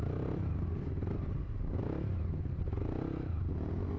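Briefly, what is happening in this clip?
Yamaha WR155R dirt bike's single-cylinder engine running at low speed through a shallow rocky river, with stones clattering and water splashing.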